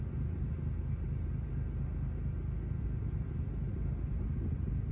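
Steady low rumble of the Starlite Pioneer passenger ferry underway, heard from its open deck as it speeds up, with its engines' drone and the flicker of wind on the microphone.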